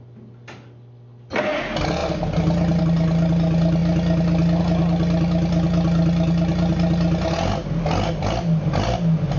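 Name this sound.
truck engine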